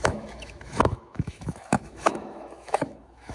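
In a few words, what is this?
knocks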